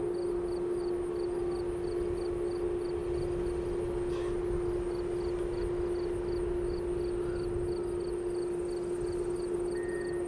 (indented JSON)
{
  "title": "Concrete Plant, Valley Park, Missouri, USA - Concrete Plant",
  "date": "2020-08-27 18:41:00",
  "description": "Recording from on top of Valley Park Meramec Levee of concrete plant. Sounds from soccer fields on other side of levee also heard",
  "latitude": "38.55",
  "longitude": "-90.48",
  "altitude": "124",
  "timezone": "America/Chicago"
}